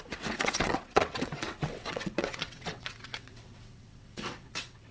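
Cardboard box packaging of a vinyl figure being handled and pulled open. A busy run of rustles, scrapes and small taps lasts for the first couple of seconds, then only a few soft rustles.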